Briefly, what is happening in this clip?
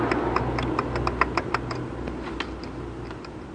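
Light, irregular ticking and clicking from the ribbed crankshaft pulley and belt tensioner pulley being handled with a rag, over a faint low hum.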